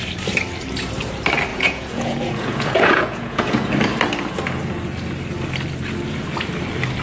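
Tap water running into a kitchen sink while plastic plates and bowls clatter as they are stacked into a plastic dish rack, with a few sharp knocks between about one and four seconds in.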